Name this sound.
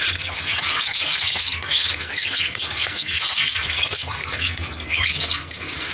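water spray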